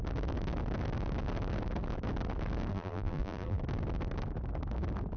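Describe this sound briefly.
Loud, steady low rumble and road noise of a moving car.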